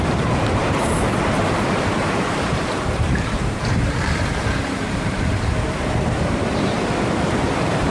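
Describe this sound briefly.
Steady wind buffeting the microphone, with a rushing wash of pool water sloshing beneath it.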